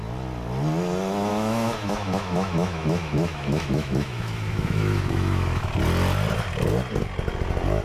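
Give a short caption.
Trail motorcycle climbing a muddy track.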